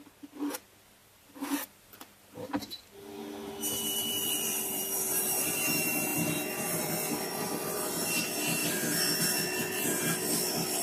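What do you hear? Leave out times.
About five short pencil strokes scratching along a metal rail on plywood.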